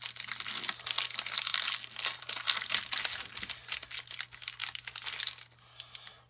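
Foil trading-card booster-pack wrapper crinkling and tearing as it is ripped open and the cards are pulled out. The crinkling stops about five seconds in, and a single light tap follows a second later.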